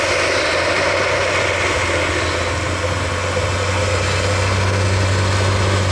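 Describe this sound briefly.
Isuzu D-Max pickup's engine running steadily as the truck ploughs up a track through deep snow, its low note growing louder as it comes closer, with the hiss of snow and tyres underneath.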